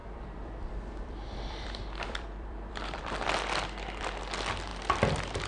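Clear plastic bag crinkling as hands pick it up and handle it. The crackling starts about three seconds in, in quick irregular bursts.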